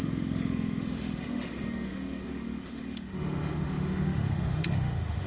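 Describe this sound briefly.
An engine running steadily.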